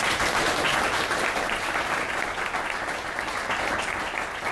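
Audience applauding at the end of a talk: many hands clapping together, loudest at first and easing off slightly.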